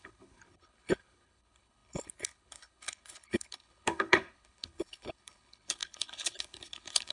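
Foil wrapper of a baseball card pack crinkling in short crackles as it is handled, with a louder crackle about three and a half seconds in, then a dense run of crackling near the end as the pack is torn open.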